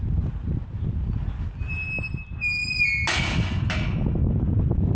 The sound of a squeaky gate (some wind sounds from 1/3 way through) ends with gate crashing closed